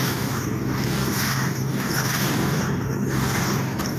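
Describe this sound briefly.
Motorboat engine running at a steady hum while under way, with water rushing past the hull and wind buffeting the microphone in frequent gusts.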